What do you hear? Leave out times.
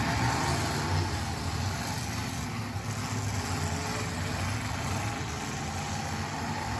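Several demolition derby cars' engines running and revving together, their pitch rising and falling as the cars push and ram each other. A few sharp crashes of cars hitting each other come through.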